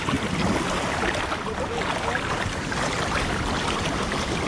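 Water splashing and churning close to a body-worn camera as people wade and swim across a river, an even, steady wash of noise.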